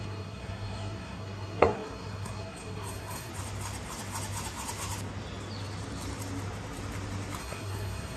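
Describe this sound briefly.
A spoon scraping matcha powder through a fine stainless-steel mesh sieve over a glass bowl, with soft scratching and rubbing.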